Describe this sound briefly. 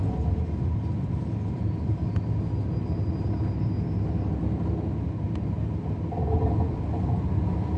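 Interior of a 2011 NABI 40-SFW transit bus heard from the back seats: its Cummins ISL9 diesel and ZF Ecolife six-speed automatic running under way.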